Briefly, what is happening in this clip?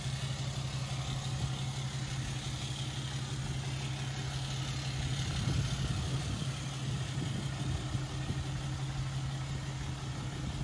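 2012 Ram 3500's Cummins 6.7-litre inline-six turbodiesel idling steadily, with a few brief swells in level.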